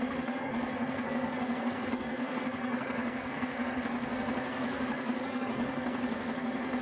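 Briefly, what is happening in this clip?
Yamaha HPDI 200 hp two-stroke V6 outboard idling steadily with its cowling off, so the bare powerhead is heard directly.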